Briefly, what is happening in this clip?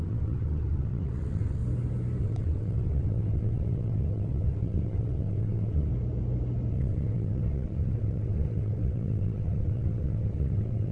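Steady low background hum over a rumble, unchanging, with no distinct events.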